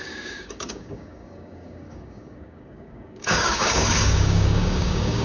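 Ford Fiesta petrol-or-diesel-unspecified engine's first start after a new timing belt: a faint whine and a couple of clicks, then about three and a half seconds in the starter cranks briefly, the engine catches and settles into a steady idle.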